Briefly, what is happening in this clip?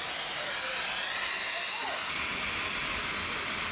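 Oxy-fuel cutting torch hissing steadily as it cuts through the steel of a scrapped steam locomotive.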